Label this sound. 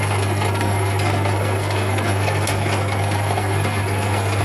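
lathe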